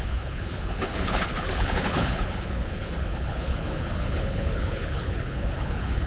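Steady low rumble of street background noise, with a few brief clatters about one to two seconds in.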